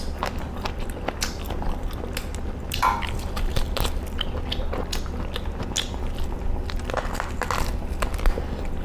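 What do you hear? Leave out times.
A person biting and chewing duck thigh meat off the bone, with many short, irregular mouth clicks throughout.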